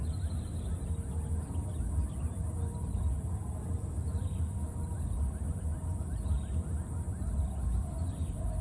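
Outdoor ambience: a steady high drone over a low rumble, with faint, scattered short animal calls.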